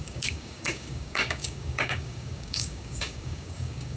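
A handful of sharp clicks and taps from lipstick cases being handled, as a cap is pulled off and the tube twisted open.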